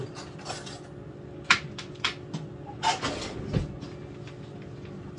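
Kitchen drawer being rummaged for utensils, with a few sharp clicks and clinks of metal and a duller knock, the loudest click just under one and a half seconds in.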